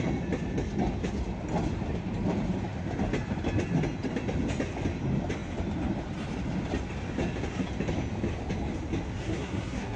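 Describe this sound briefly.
Freight train of tank cars and boxcars rolling past: a steady rumble of steel wheels on rail, with clicking as the wheels cross the rail joints.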